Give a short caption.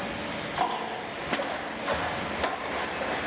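Liebherr 974 demolition excavator's diesel engine and hydraulics running as its shear jaw tears and crushes steel tank plate, with metal grinding and squealing.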